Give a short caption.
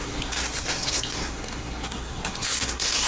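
Plastic snack wrappers crinkling as they are handled and opened, in two spells of quick crackly clicks.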